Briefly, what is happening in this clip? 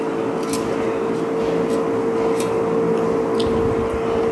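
Eating sounds: scattered small clicks and squishes.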